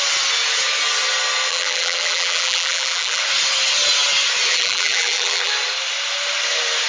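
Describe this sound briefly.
Angle grinder running and cutting through the sheet-metal panel of a computer case, its motor whine sagging and recovering in pitch as the disc bites.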